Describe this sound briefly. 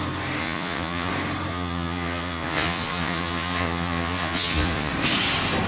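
Quilt-rolling packing machine running as it rolls a comforter into film: a steady electric-motor hum over a noisy rush.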